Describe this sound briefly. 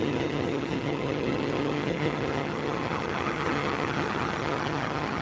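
X'Trapolis electric train pulling out of the station.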